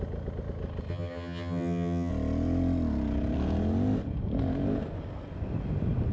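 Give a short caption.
Beta RR 300 single-cylinder two-stroke enduro engine running and being revved, its pitch rising and falling several times.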